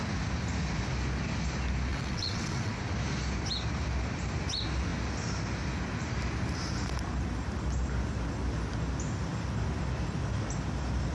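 Birds chirping in short high notes, several in the first half, over a steady low rumble. A single sharp click comes about seven seconds in.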